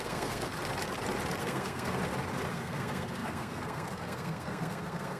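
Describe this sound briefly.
Ryko Softgloss XS automatic car wash scrubbing the car, heard from inside the cabin: soft-cloth brushes slapping and water spraying against the windshield in a loud, rain-like wash of noise.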